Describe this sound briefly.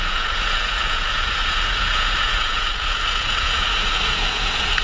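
Speed trike coasting fast downhill: a steady rush of wind buffeting a helmet-mounted camera microphone, mixed with the roll of the wheels on asphalt.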